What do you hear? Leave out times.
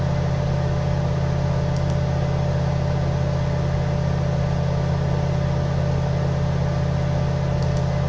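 Steady electrical hum and hiss, the background noise of an open microphone, with a few faint, brief clicks now and then.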